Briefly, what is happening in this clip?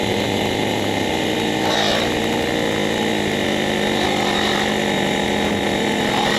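GOOLOO cordless portable tire inflator's small electric air compressor running steadily under load as it pumps up a nearly flat pickup truck tire. The hum is even and not that loud.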